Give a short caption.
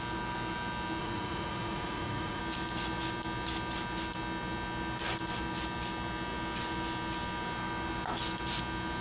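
Steady electrical hum, with scattered light clicks and a few sharper knocks.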